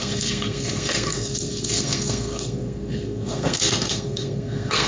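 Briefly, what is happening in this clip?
A fork and takeout food containers being handled: scattered light clicks, taps and rustling.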